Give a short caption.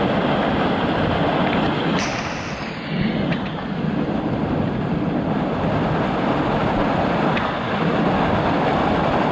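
Small waterfall pouring over rock into a pool close by: a steady, loud rush of falling water, loud enough to drown out a metal detector's signal.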